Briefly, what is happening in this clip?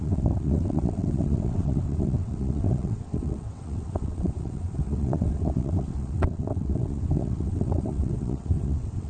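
Dense, steady buzzing of a honey bee colony on an opened hive.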